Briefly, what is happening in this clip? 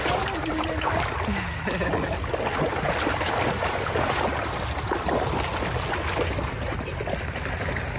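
Several dogs wading and running through a shallow muddy pond, water splashing and sloshing around their legs in irregular bursts.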